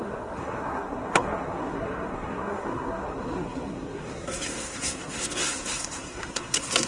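Steady car-interior noise from a running vehicle, with a sharp click about a second in and a run of clicks and rattles in the second half. It cuts off suddenly near the end to near silence.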